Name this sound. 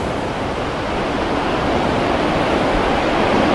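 ambient noise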